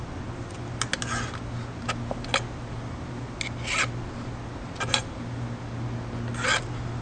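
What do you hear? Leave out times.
Metal clinks and scraping as a screwdriver turns a stainless-steel turnbuckle to tension a wire-rope limb riser.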